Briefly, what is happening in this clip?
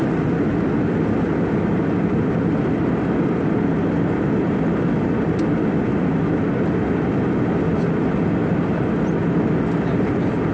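Steady cabin noise of a jet airliner in cruise: an even, unbroken rumble of engines and rushing air heard from a window seat inside the cabin.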